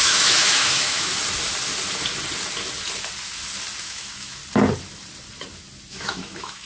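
Water poured into a hot wok of frying green beans and chilies hisses and sizzles, the sizzle dying away steadily over a few seconds. A single sharp knock comes about five seconds in, then a metal spatula scrapes and clinks in the wok near the end.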